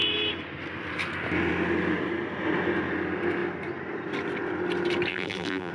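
Water splashing and sloshing in a plastic-lined bucket as a live climbing perch is put in among the catch.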